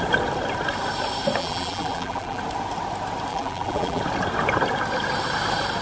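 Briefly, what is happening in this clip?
Scuba diver's breathing underwater.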